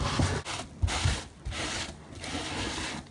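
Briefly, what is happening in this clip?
Wet sponge with a scouring pad scrubbed back and forth over carved wood to rinse off a baking soda and vinegar stripping paste.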